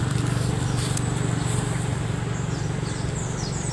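High, short chirps from wildlife repeating several times a second, with a run of falling chirps near the end, over a low steady hum that slowly fades.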